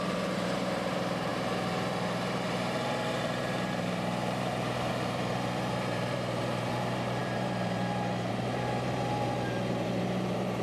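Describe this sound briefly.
Small John Deere tractor's diesel engine running steadily under load at an even pitch, pulling a weight-transfer sled.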